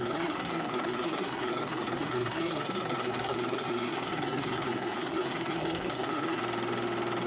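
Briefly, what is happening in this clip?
Film projector running: a steady mechanical whir with a constant whine, unchanging throughout.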